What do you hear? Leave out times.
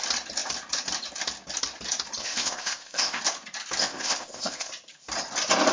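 Rapid flurries of punches landing on an 80 lb Tuf-Wear heavy boxing bag.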